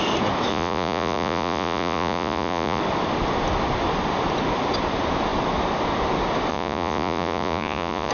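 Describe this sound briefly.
Steady rushing of a whitewater river below, with a few faint sharp clicks of metal climbing gear (carabiners on a quickdraw) being handled.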